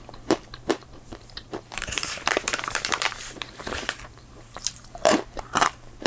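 A person crunching and chewing a piece of chalk in the mouth: a string of sharp, irregular crunches that come thickest from about one and a half to three seconds in, with one loud crunch about five seconds in.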